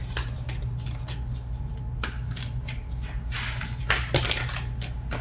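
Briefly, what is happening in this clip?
A tarot deck being shuffled by hand: quick soft rustles and clicks of cards sliding against each other.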